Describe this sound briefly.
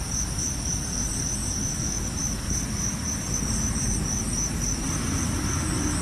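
Crickets chirring in a steady, high, finely pulsed trill over a low rumble.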